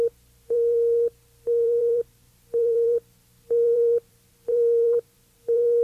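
Countdown-leader beeps on a TV station's tape: a steady mid-pitched tone about half a second long, once every second, seven times, timed to the on-screen countdown. A faint low hum sits between the beeps.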